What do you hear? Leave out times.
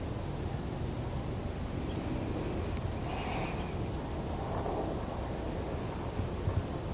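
Outdoor ambience: a steady low rumble with a faint hum, like a distant engine or wind, and a few short faint knocks and clicks here and there.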